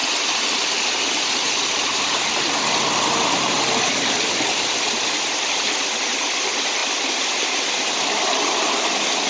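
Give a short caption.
Shallow creek rushing over bedrock ledges and small cascades: a steady, full hiss of running water.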